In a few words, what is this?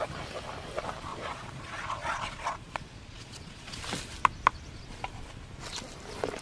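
bubbling sauce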